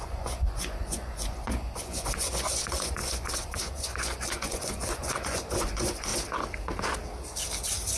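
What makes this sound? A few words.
rubbing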